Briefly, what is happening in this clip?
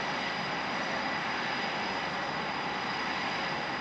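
Several Blue Angels F/A-18 Super Hornet jet engines running while parked, a steady rush with a constant high-pitched turbine whine over it.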